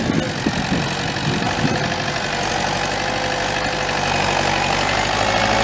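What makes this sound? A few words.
tractor engine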